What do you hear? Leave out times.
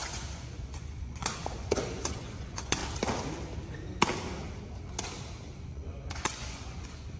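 Sepak takraw balls being kicked and bouncing off the floor and rebound nets again and again.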